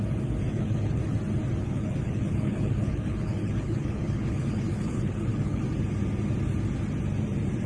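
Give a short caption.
Steady roar of a Boeing 787's engines and airflow, heard inside the cabin at a window seat beside the engine as it climbs after takeoff. Faint engine whine tones sit over it and drift slowly lower in pitch.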